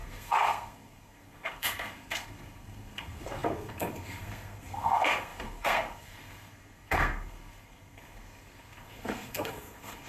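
LG direct-drive front-loading washing machine tumbling a load of clothes and bags: irregular thumps and swishes every second or two as the load drops in the turning drum, the loudest about half a second in, over a faint low hum.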